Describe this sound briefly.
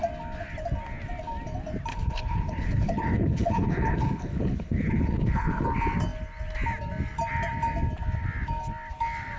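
Camel herd with their neck bells ringing in a steady, broken jangle. Short high calls come repeatedly over it, with a low rumble underneath.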